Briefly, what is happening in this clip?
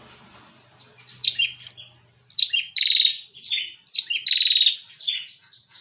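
Female ashy tailorbird (prenjak kepala merah) calling.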